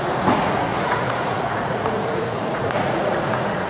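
Table tennis ball ticking off paddles and the table during a rally, sharp strikes at uneven intervals, over the steady background noise of a busy playing hall.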